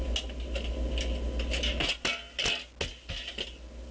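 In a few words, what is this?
clicks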